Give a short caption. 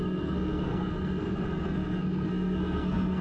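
Speedboat engine running with a steady, even drone, holding one pitch.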